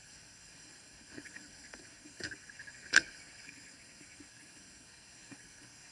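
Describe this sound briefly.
Eastern gray squirrel foraging in seed right by the microphone.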